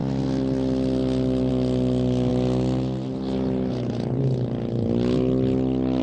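340cc Westlake petrol engine of a one-third scale RC Vought F4U Corsair model in flight, its propeller note holding steady, then dipping in pitch and level about two and a half seconds in and rising again about four and a half seconds in. The model is being thrown through high-G manoeuvres to try to free an undercarriage leg that has not come down.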